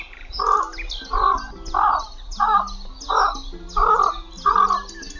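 White stork sounds: a noisy, grainy call or clatter repeated evenly about every two-thirds of a second, with high, thin chirps of small birds behind it.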